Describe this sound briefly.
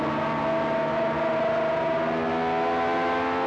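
Matra V12 engine of a 1978 Formula One car at full throttle, its pitch climbing steadily as the car accelerates down a straight.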